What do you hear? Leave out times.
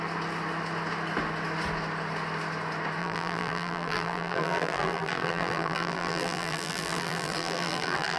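Kitchen clatter: a few scattered knocks and bumps, as of things being handled and set down, over a steady low hum.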